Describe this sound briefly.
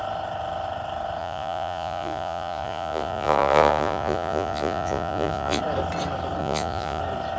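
A steady mechanical hum with two held tones.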